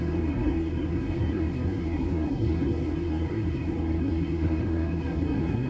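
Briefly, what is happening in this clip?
Boeing 737-700's CFM56-7B turbofan engines at climb power, heard inside the cabin as a steady drone. The drone carries a strong low hum with several fainter steady tones above it.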